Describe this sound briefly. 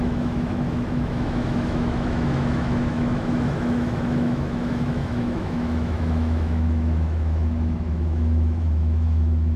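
A 200 hp Mercury outboard pushing a Cobia 237 center console at a steady cruise, with wind and water rushing past the hull.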